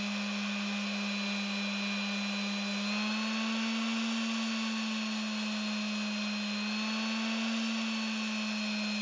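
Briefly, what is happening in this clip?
Ryobi electric detail sander running with a steady motor hum and hiss while its pad sands a hard resin egg.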